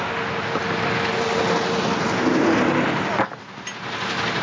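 Large forklift's engine running steadily as it lowers a CNC machine onto a trailer, with a steady whine through the first half. The sound swells slightly, then drops away sharply about three and a half seconds in and builds back.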